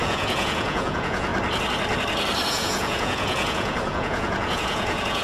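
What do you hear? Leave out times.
A dense, distorted clatter of many overlapping copies of an effects-processed soundtrack layered on top of one another. It runs at a steady loudness.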